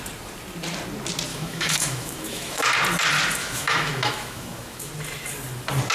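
Carrom striker flicked across a wooden carrom board, clacking sharply against coins and the board's frame: a quick cluster of hard clicks about three seconds in, a few lighter ones after, and another sharp click near the end.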